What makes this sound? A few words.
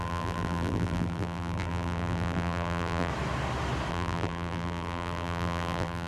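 diesel train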